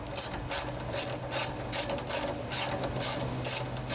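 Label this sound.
socket wrench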